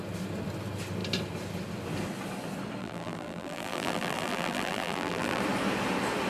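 Large commercial dough mixer running, its hook turning dough in the steel bowl: a steady mechanical hum with a few clicks about a second in, growing louder and more rushing from about four seconds in.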